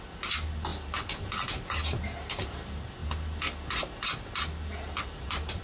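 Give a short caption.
A spoon clicking and scraping against a stainless steel saucepan as mashed potato is mixed, in quick, irregular taps over a low steady hum.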